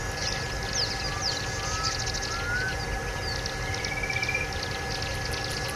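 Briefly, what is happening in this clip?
Wild birds calling at an African waterhole.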